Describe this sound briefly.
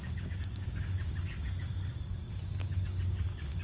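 Footsteps crunching through dry leaves and twigs on a woodland path, with many small crackles, over a steady low drone.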